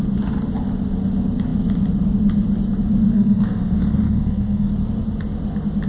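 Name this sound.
background hum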